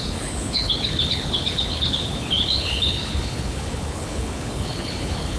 Soundscapes > Nature
20250418 18h00-21h00 - Gergueil forest chemin de boeuf
Subject : One of a few recordings from 10h37 on Friday 2025 04 18, to 03h00 the Saturday. Date YMD : 2025 04 18 Location : Gergueil France. "Chemin de boeuf". GPS = 47.23807497866109, 4.801344050359528 ish. Hardware : Zoom H2n MS mode (decoded in post) Added wind-cover. Weather : Half cloudy, little to no wind until late evening where a small breeze picked up. Processing : Trimmed and Normalized in Audacity.
21410, Rural, windless, Mid-side, France, Cote-dor, country-side, nature, Bourgogne-Franche-Comte, field-recording, Gergueil, Zoom-H2N, H2N, April, 2025, MS, ambiance, Forest, birds